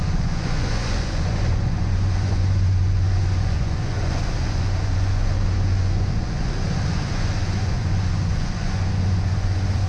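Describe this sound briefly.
Motor cruiser underway at speed: a steady low engine drone with an even rush of water and wind over the hull, unchanging throughout.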